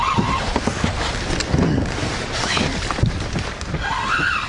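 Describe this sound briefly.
Wind buffeting the microphone and choppy water slapping against an inflatable boat.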